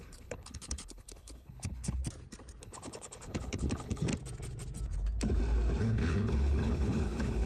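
Milwaukee cordless impact wrench hammering on a seat-bracket bolt to back it out, first in short rattly bursts, then in a longer, louder run over the last few seconds.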